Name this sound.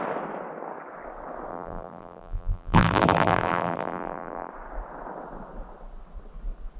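revolver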